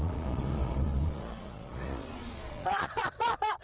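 Yamaha motorcycle engine revving high while the bike is drifted on loose sand; the engine note falls and then climbs again around the middle.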